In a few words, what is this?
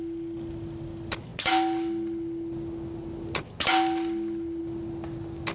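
air rifle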